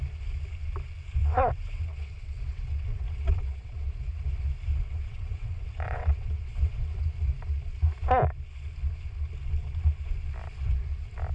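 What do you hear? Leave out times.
Wind buffeting the action-camera microphone on a windsurfing foil rig under sail, a loud low rumble throughout, with irregular short splashes of water spray and chop against the board and rig.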